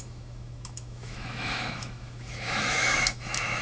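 Trading cards being handled: a few light clicks, then a soft rustling of cards sliding over one another that grows louder about two and a half seconds in.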